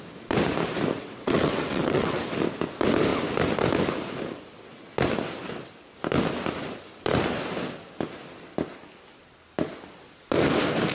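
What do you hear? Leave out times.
A Klasek 'Fireworks show 196' 196-shot fireworks cake firing shot after shot in quick succession: launch thumps and bursting stars.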